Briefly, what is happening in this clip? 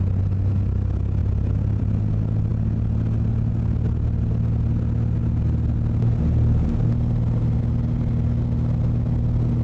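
Small aircraft's engine drone heard from inside the cabin, loud and steady with an unchanging low hum.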